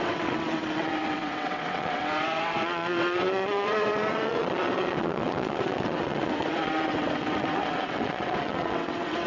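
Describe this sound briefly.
Onboard sound of a VM 250cc twin-cylinder superkart engine at racing speed. Its pitch climbs in steps as it pulls through the gears.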